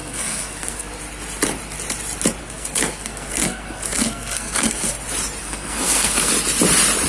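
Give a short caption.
Black plastic bubble wrap being torn and pulled off a cardboard box: plastic crinkling and rustling.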